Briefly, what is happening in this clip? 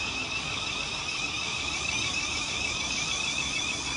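Thameslink Class 700 electric multiple unit moving at low speed through the station.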